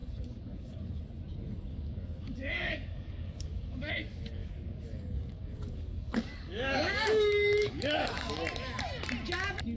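A pitched baseball popping into the catcher's mitt with one sharp crack about six seconds in, followed by several spectators shouting and cheering. A couple of short shouts come earlier, before the pitch.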